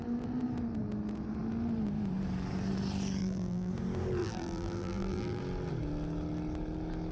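A diesel pickup truck and a car drag racing past at full throttle, their engines running hard. The engine note steps down in pitch around the middle and again near the end as they go by, with a rush of road and wind noise about two and a half seconds in.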